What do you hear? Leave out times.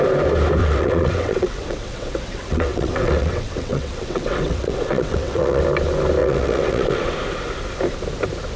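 Paddling a small boat on a river: the paddle swishes and splashes through the water in recurring strokes, with a few sharp knocks now and then.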